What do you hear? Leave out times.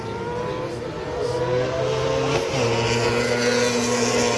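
Several off-road racing buggies' engines running hard on a dirt track, their overlapping engine notes rising and falling in pitch and stepping down now and then.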